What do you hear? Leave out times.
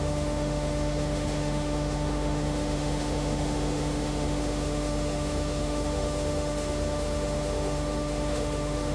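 Stainless steel pulverizer (hammer-mill masala grinder), belt-driven by an electric motor, running steadily with a loud whirring hum.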